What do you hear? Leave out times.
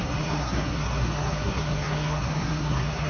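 Steady drone of a ship's engine-room machinery, with running pumps and a purifier among it, carrying a strong constant low hum.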